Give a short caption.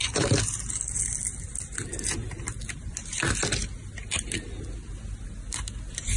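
Knife blade cutting and slicing into a glitter-coated bar of soap, giving an irregular crisp crackling as thin curls and chunks peel away. Now and then there is a sharp click.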